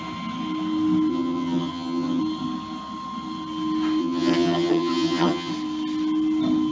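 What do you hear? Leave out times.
Rear-loading garbage truck's hydraulic packer running with a steady whine.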